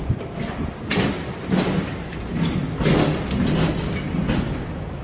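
Upright refrigerator being pushed and shuffled across the floor by hand: a low rumbling drag broken by several knocks and scrapes of the cabinet against the floor and door frame.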